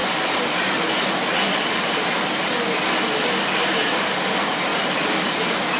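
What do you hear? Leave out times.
Schwinn AirDyne fan bike being pedalled, its fan wheel whooshing steadily.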